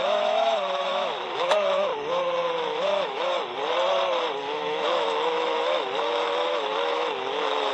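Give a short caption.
Brushless motors and propellers of a 5-inch FPV racing quadcopter (Hypetrain Botgrinder motors, HQProp Ethix S4 props), recorded from on board, whining with a pitch that keeps rising and falling as the throttle changes.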